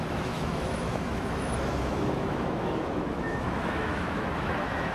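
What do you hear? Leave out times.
City street traffic: engines and tyres of passing cars and a minibus.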